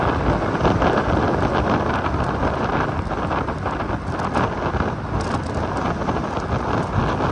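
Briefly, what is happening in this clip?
Wind rushing and buffeting over the microphone of a camera riding on a moving fixed-gear bicycle.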